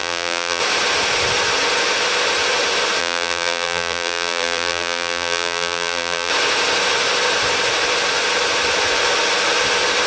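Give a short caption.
Knee mill running with an end mill cutting an angled face on a part held in a vise.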